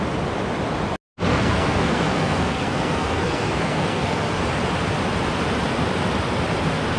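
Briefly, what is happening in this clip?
Greer Spring's outflow rushing over rocks and logs in whitewater rapids, a loud, steady roar of water.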